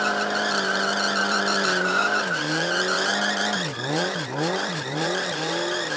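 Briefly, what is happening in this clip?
A Suzuki GSX750F's inline-four engine is held at high revs during a burnout, its rear tyre spinning and squealing against concrete.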